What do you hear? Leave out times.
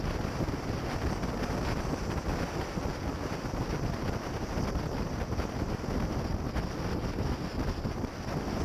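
Steady wind buffeting on the microphone of a camera on a Porsche Cayman S driven at about 40–50 mph, over a low rumble of road and engine noise.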